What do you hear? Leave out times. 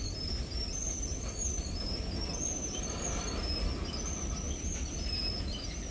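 Freight cars of a Norfolk Southern manifest train rolling past: a steady low rumble of wheels on rail, with a high-pitched squeal that repeats over and over.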